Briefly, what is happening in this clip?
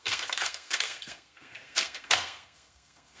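People moving about in a small room.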